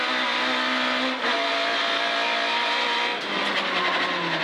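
Opel Astra rally car's engine heard from inside the cabin, pulling hard with a short break in its note about one and a half seconds in. Its revs drop about three and a half seconds in as the driver eases off at the end of the stage.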